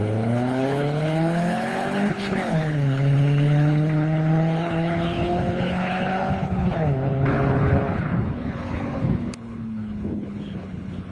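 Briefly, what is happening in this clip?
Rally cars passing one after another at full throttle. Their engines rev up through the gears, with sharp drops in pitch at each shift.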